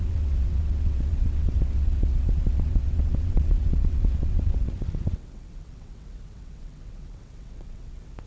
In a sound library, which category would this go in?
Sound effects > Other